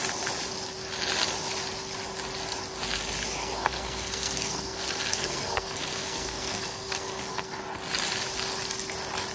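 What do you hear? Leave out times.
Numatic Henry HVR200 cylinder vacuum, fitted with a 1200 W twin-flow motor, running with a steady whine while its floor tool sucks up loose debris, which crackles and rattles up the hose.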